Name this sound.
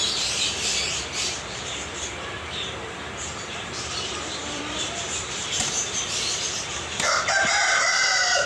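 bird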